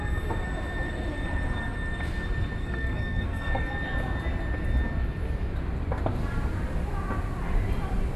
Wanfang Hospital Station - soundwalk
walking in the MRT Station, Sony PCM D50 + Soundman OKM II